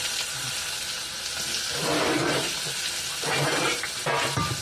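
Hot oil sizzling in an aluminium pot as a tempering of mustard seeds, cumin and turmeric fries for a curry. The sizzle grows louder twice, around two seconds and four seconds in.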